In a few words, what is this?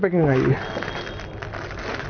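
plastic packaging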